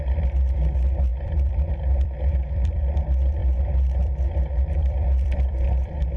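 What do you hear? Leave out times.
Steady low wind noise on the microphone as a fat bike rides over snow-covered lake ice, with many small clicks and crackles from the tyres on the snow and the rattling bike.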